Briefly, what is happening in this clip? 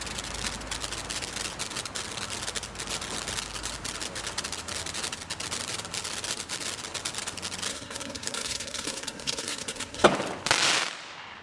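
Dominator Air Aid firework spraying sparks from the ground with a steady hiss.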